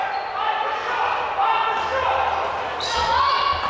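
A basketball being dribbled on a hardwood gym floor, with voices in the background.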